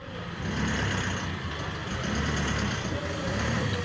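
Minibus engine running close by. It comes in loud about a quarter second in, then holds steady with a low rumble.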